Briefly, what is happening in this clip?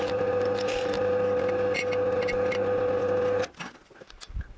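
SIP pillar drill (bench drill press) motor running with a steady hum while an 8 mm bit bores through 3/4-inch plywood.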